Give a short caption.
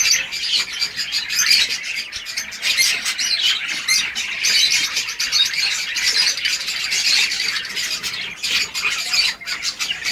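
Lovebirds chattering nonstop in a dense stream of shrill chirps and squawks.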